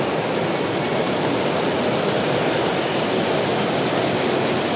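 Steady, even background noise of a trade-fair exhibition hall, with a model train running on the layout's track.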